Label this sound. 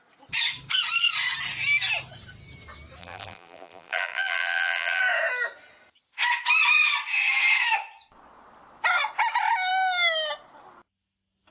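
rooster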